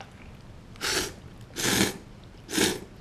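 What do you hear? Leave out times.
A man slurping ramen noodles.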